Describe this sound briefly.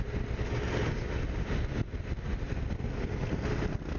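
Off-road motorcycle engine running while riding, with a continuous rumble.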